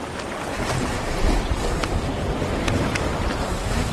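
Wind buffeting the microphone with a steady low rumble, over small waves lapping and splashing against jetty rocks, with a few faint clicks.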